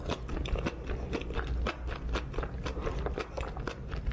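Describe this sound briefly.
Close-miked ASMR eating: a person chewing and biting food, a dense run of rapid sticky clicks and crackles from the mouth.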